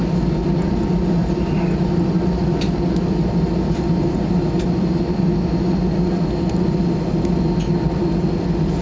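Steady cabin hum of an Airbus A320-216's CFM56 turbofan engines at low taxi power, heard inside the cabin over the wing: an even low drone with no spool-up, with a few faint clicks.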